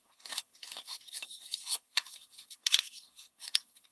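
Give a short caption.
Origami paper being folded and pressed by hand: a continual run of crisp paper crackles and sharp little clicks as the creases are worked.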